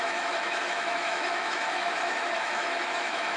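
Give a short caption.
Bench metal lathe running steadily under power feed while a boring bar takes a fine finishing cut inside a bore in a spinning metal block, with a steady whine from the lathe's drive over the cutting noise.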